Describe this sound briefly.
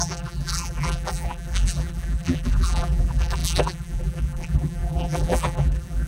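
A dog eating from its bowl, chewing and crunching its food in many small, quick crunches, over a faint steady low hum.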